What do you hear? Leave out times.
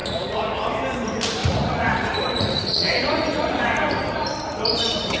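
Basketball bouncing on a hardwood gym floor.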